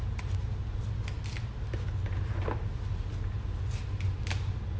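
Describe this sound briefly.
Jute mallow (saluyot) leaves being plucked off their stems by hand and dropped into a plastic colander: soft snaps and leafy rustles at irregular intervals. A steady low hum runs underneath and is the loudest sound.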